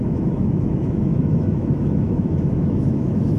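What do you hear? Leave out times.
Jet airliner cabin noise in cruise flight: a steady low rumble of engines and rushing air.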